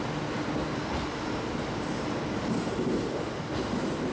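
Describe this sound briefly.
Cassiopeia sleeper train coaches rolling past along the platform, pushed from the rear by the locomotive as an empty-stock move: a steady rumble of wheels on rail with a low steady hum.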